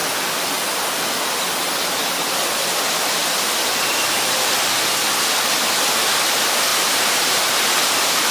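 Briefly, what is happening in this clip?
Steady, even hiss of background noise, with no distinct bird calls or other events.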